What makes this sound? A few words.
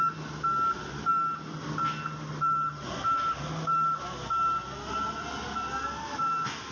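excavator alarm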